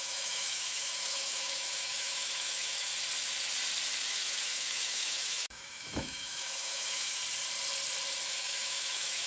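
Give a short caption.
Squid, carrot and onion sizzling steadily as they stir-fry in a hot pan.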